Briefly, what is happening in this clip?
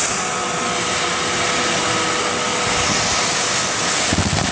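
Hoover vacuum cleaner running with its hose and crevice tool sucking up chunks of debris from a rug. A steady motor whine sits under a loud rushing hiss of air that swells and dips as the nozzle works the pile, with scattered crackles and rattles as pieces go up the hose.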